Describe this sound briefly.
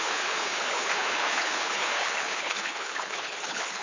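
Small sea waves washing in over rocks and a pebbly shore, a steady hiss of surf that swells and ebbs.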